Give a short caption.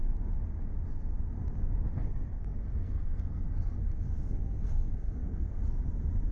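Wind buffeting through an open car window over low road rumble from a car at highway speed.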